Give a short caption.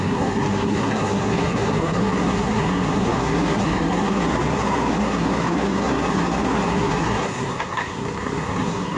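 JCB backhoe loader's diesel engine working under load as it scoops and carries earth in its front bucket.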